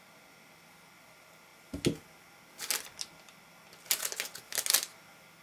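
A soft thump about two seconds in, then short bursts of crinkling and rustling as a plastic zip-lock bag and a paper padded envelope are handled on a table.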